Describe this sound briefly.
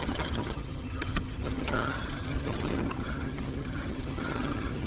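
Mountain bike riding down a dirt trail: knobby tyres rolling over the ground and the bike rattling and knocking over bumps.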